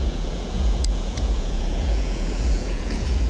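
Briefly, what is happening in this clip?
Steady rush of whitewater gushing from a river outflow, with wind buffeting the microphone in a low rumble.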